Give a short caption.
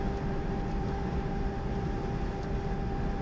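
Steady drone of a truck's diesel engine and tyre noise heard inside the cab at motorway speed.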